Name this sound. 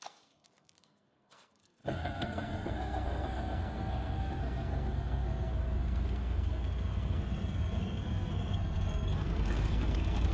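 vehicle engine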